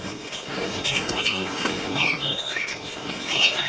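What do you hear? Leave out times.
A flock of canaries chattering together in an aviary, with many short chirps rising and falling over a constant dense twittering and the flutter of wings.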